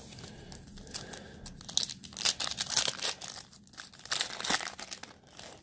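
A Panini Threads basketball card pack being torn open by hand, its wrapper crinkling and tearing in a run of crackles that fades out near the end.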